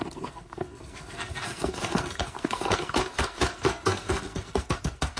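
Flour being added to a stainless steel mixing bowl from a paper bag with a metal scoop: the bag rustles and the scoop makes a quick run of scrapes and taps, several a second, densest from about one and a half seconds in until just before the end.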